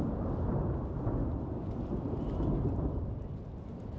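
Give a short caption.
Thunder rolling over steady rain.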